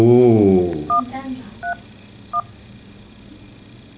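Smartphone keypad dialing tones: three short two-note beeps about three quarters of a second apart, keying the digits 1-3-1 for the weather forecast line.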